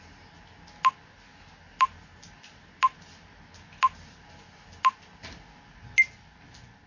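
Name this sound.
countdown timer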